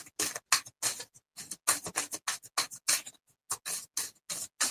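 Deck of tarot cards being shuffled by hand: a quick, uneven run of short swishes as cards slide over one another, about three or four a second.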